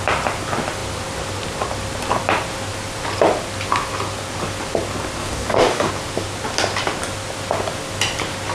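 Two dogs gnawing large bones on a hard floor: irregular clicks and knocks of teeth on bone and of the bones bumping and scraping on the floor, the loudest knocks about three and five and a half seconds in. A faint steady hum runs underneath.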